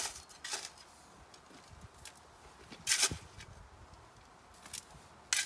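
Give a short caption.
Steel spade digging into soil.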